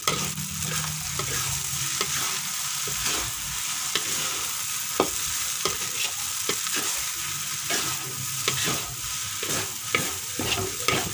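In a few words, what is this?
stir-frying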